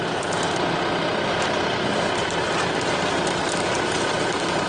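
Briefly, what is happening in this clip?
A TYM tractor's diesel engine running steadily.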